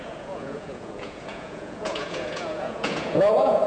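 Background murmur of voices in a large hall with a few faint knocks, then a single loud shout about three and a half seconds in.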